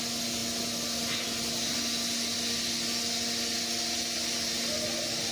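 Heavy tunnelling machinery running at the face of a collapsed tunnel heading: a constant mechanical hum with several steady tones, and a hiss above it, unchanging throughout.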